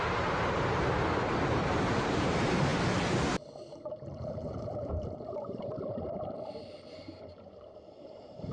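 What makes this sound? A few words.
explosion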